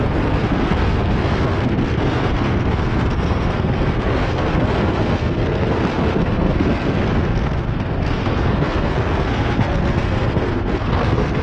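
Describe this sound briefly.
Wind buffeting a roof-mounted camera's microphone on a moving car, over steady road noise: a loud, unbroken low rumble.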